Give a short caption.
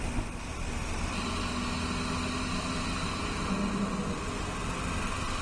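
Volvo 240 Turbo's turbocharged four-cylinder engine, picked up by a microphone in the engine bay while driving, running steadily at light throttle.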